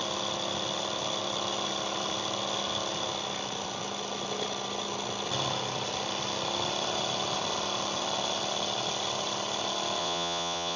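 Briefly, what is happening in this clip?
Sewing machine running steadily, its needle stitching fast for free-hand embroidery.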